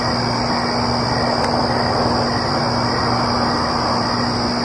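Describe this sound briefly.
Night-time crickets trilling steadily in a high, even chorus.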